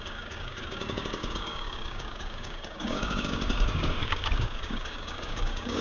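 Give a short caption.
Dirt bike engine running under changing throttle, its pitch rising and falling.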